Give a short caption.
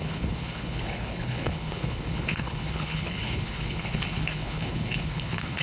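Cat purring steadily close up, a low continuous rumble.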